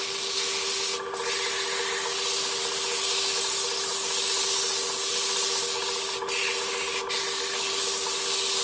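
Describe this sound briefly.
Hand-held sandpaper rubbing against a turned wooden box spinning on an electric lathe: a loud, steady hiss over the motor's steady hum, with brief breaks as the paper lifts off.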